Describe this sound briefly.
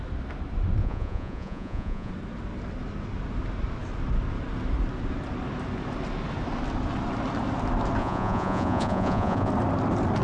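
A car driving slowly past close by on a cobbled street.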